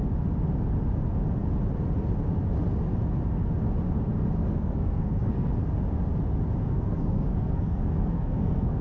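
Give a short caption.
Steady low rumble of a car driving along, road and engine noise heard from inside the cabin, with no change in level.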